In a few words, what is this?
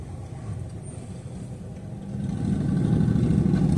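car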